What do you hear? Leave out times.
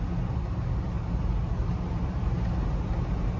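Cabin noise of a 1990 Jeep Grand Wagoneer cruising at about 70 mph: a steady low drone from the 5.9-litre AMC 360 V8, with road and wind noise over it. The cabin is super quiet at this speed.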